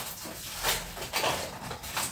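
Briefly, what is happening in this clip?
Scattered light clicks and knocks of kitchen items being handled on a counter, about seven in all.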